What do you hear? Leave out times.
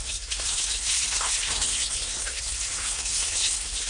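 Water from a garden hose pouring over a person's body and splashing onto a concrete floor.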